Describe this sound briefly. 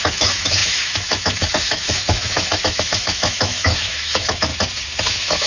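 Minced pork sizzling in a hot oiled wok while a metal spatula chops and scrapes it apart in quick, repeated strokes.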